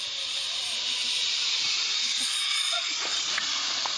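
A steady high hiss that swells slightly in the middle and fades away near the end.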